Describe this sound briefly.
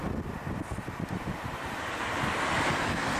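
Outdoor noise: wind buffeting the microphone over a steady rush of road traffic that swells and fades.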